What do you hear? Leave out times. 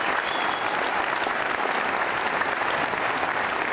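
Theatre audience applauding, a dense and steady clapping.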